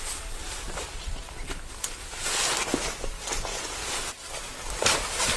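A camera backpack being swung onto the shoulders, then footsteps scraping and knocking over loose slate rubble, over a low rumble.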